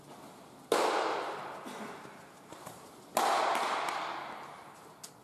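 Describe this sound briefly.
Pitched baseballs smacking into catchers' leather mitts.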